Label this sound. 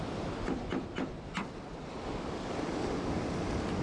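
wind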